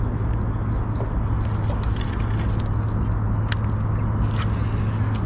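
Baitcasting reel being handled during a retrieve: irregular sharp clicks and short rasps start about one and a half seconds in, the sharpest click just before the end, over a steady low hum.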